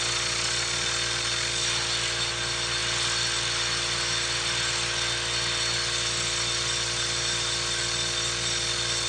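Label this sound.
air blow gun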